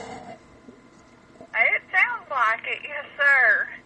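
A woman's voice heard faintly over a telephone line, speaking in short phrases from about two seconds in, after a near-silent pause.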